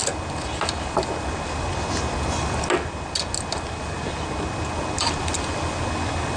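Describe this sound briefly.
Metal hand tool clicking and clinking against the carburetor fittings of a Honda HRB215 mower engine as they are tightened.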